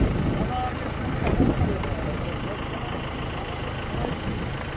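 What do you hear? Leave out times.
Ambulance engine idling steadily close by, with scattered crowd voices over it and a few sharp knocks.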